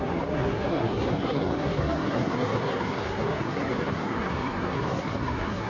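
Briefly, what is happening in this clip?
Sea waves washing in a loud, steady rush, with faint splashy ticks over it.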